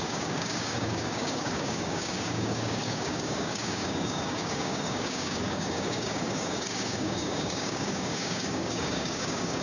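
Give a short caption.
Automatic corrugated-carton folder-gluer and stitching line running, a steady dense mechanical clatter of rollers, belts and moving parts as cardboard blanks feed through, with a faint steady high tone.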